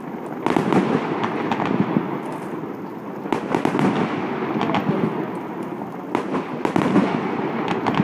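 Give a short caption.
Aerial fireworks shells bursting.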